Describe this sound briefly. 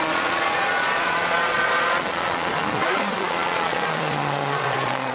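Race-prepared BMW E46 M3's straight-six engine at full throttle, heard from inside the cockpit.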